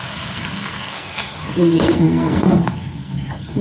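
Bottle-gourd kofta curry simmering in a pan with a steady sizzle. About two seconds in, two sharp clinks come a little over half a second apart as a glass lid is set on the pan. A voice is heard briefly between them.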